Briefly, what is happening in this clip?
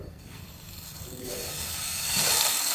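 Woodworking power tool cutting wood.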